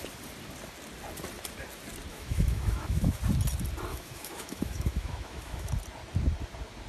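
Irregular low thumps and rustling on dry ground, starting about two seconds in and lasting a few seconds.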